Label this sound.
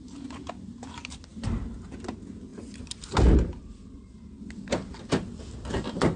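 car door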